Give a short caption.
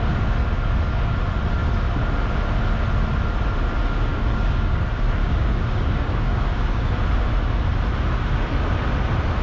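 A car driving, with a steady run of engine and road noise.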